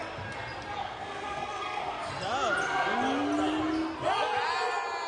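A basketball bounces on a hardwood gym floor amid crowd chatter in a large echoing hall. From about two seconds in, spectators shout and whoop with rising, held calls as a player drives to the basket.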